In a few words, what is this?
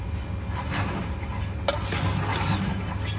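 cutlery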